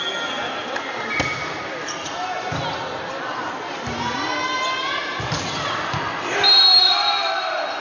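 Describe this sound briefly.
Volleyball rally in an echoing sports hall.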